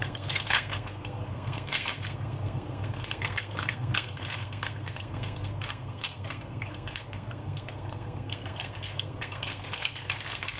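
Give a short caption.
A thin plastic bag of corn flour crinkling and crackling in irregular bursts as it is squeezed and shaken to tip the flour out, over a steady low hum.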